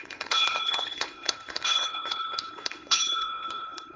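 A small metal percussion instrument rings a high, bell-like tone three times, each stroke left to ring, over a fast, irregular clicking rattle.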